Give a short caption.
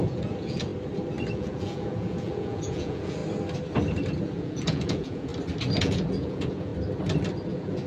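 Cabin noise of a ZiU-682 trolleybus: a steady hum with rattles and occasional knocks from the body and doors.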